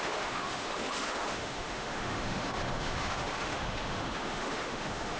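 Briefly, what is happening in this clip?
Small sea waves breaking and washing up the beach.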